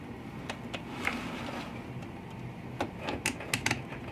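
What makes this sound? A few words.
power drill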